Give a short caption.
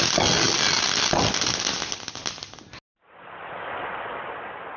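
Fireworks crackling densely.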